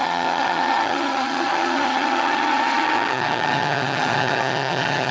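FPV racing quadcopter's T-Motor brushless motors and propellers whining steadily as it flies, the pitch dipping and rising with the throttle near the end.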